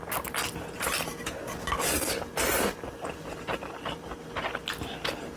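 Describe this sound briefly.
Close-miked eating of stir-fried instant noodles: chewing with many small wet mouth clicks, and a few longer, louder slurping bursts.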